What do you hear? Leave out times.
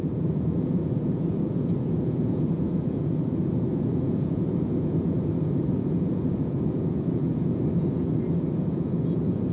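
Jet airliner cabin noise in flight.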